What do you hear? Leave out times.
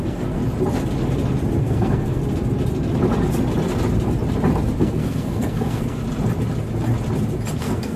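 Hino RK8 coach's diesel engine running while the bus drives, a steady low drone whose pitch rises and falls as the engine speeds up and slows. A few short knocks or rattles are heard over it.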